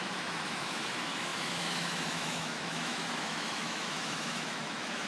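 Steady highway traffic noise, the tyre and engine rush of passing vehicles, swelling slightly about one and a half seconds in.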